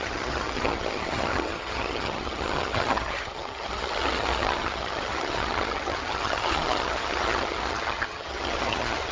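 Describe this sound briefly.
Small choppy waves breaking and splashing over rocks and pebbles at the water's edge.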